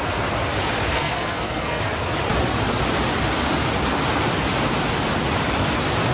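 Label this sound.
floodwater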